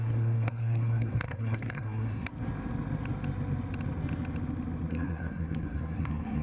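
Motorcycle engine running at road speed with wind noise, heard from a bike-mounted camera while riding.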